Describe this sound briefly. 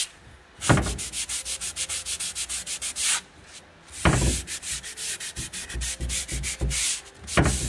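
A fine sanding pad rubbed by hand in quick, even back-and-forth strokes over paper transfers on a chalk-painted wooden cupboard, distressing them to a faded, aged look.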